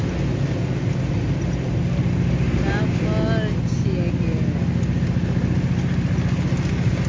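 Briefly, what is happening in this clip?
A vehicle's engine and road noise drone steadily at driving speed, heard from inside the cab, with heavy rain beating on the windshield as the wipers sweep.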